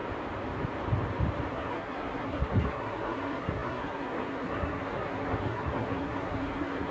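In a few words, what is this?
room noise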